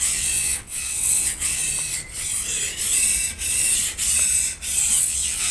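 Steel blade of a single bevel knife scraped back and forth on a sharpening stone in even strokes, about one and a half a second, a hissy grinding sound. The strokes remove the burr (turned steel) as the last step of sharpening.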